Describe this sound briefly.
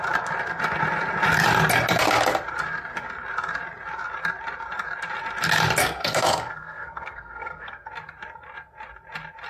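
Glass marbles rolling and clattering around the plastic funnel bowls of a marble run and dropping through its tubes into a tub of marbles.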